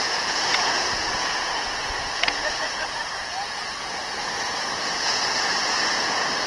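Steady hiss of surf washing on a beach, with a few faint clicks.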